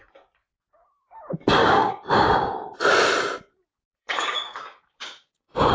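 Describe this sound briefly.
A man's hard, effortful breathing while straining through a set of heavy dumbbell curls: about eight forceful breaths in and out.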